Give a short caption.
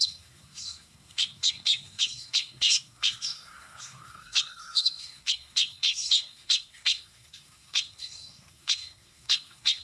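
A mix of Indonesian songbirds (cililin, cucak cungkok, kapas tembak and cucak jenggot) calling in a stream of sharp, high chirps and short rapid trills.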